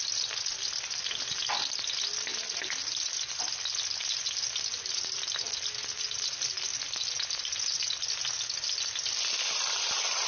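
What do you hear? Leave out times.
Garlic, red onion and tomato sizzling in hot oil in a metal wok, stirred with a wooden spatula that clicks and scrapes against the pan.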